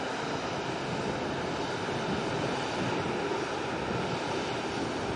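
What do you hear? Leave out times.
Steady rumble and hiss of a large container ship passing close, its machinery and ventilation hum mixed with water washing along the hull and wind.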